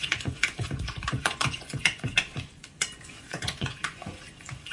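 A hand mixing a thick yogurt and spice marinade in a glass bowl: irregular wet squishing strokes with light taps against the glass, a few a second.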